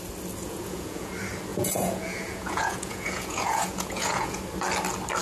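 Steel ladle stirring a thick curry in a clay pot: a sharp clink about two seconds in, then repeated short knocks and scrapes of the ladle against the pot.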